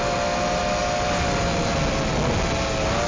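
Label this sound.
drone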